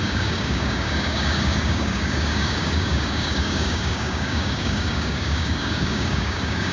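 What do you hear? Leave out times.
Tank cars of a freight train rolling past, their steel wheels running steadily on the rails.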